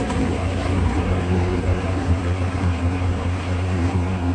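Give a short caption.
Diesel bus engine idling, a steady low hum, with a couple of light knocks.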